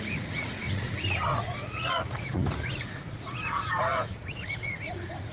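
White domestic geese honking in short calls while their goslings peep continually in quick high chirps. A single sharp thump about halfway through is the loudest sound.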